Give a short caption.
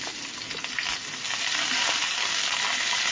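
Food frying in a pan of hot oil. Light crackling and clicks come first.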